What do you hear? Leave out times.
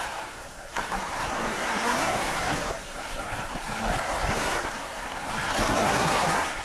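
Ocean surf washing onto a beach.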